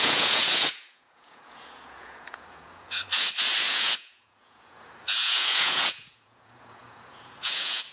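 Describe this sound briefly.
Compressed-air blow gun blowing out the passages of a freshly cleaned Briggs & Stratton Quantum lawnmower carburetor, in bursts of hiss. It starts with a quick run of short puffs.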